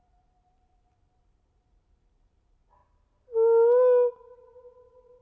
Lipce Reymontowskie, Polska - Tunnel under railway track lines ( binaural records)
Sounds from tunnel under railway track lines. The first part consists of the singing of two persons standing at two ends of the tunnel, the second part is a walk from beginning to end of tunnel
Lipce Reymontowskie, Poland, 1 January 2016